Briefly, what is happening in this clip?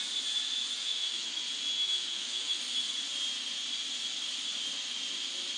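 Nitrogen purge gas flowing through the freshly brazed copper line.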